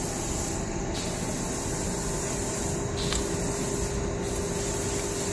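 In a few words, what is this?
paint spray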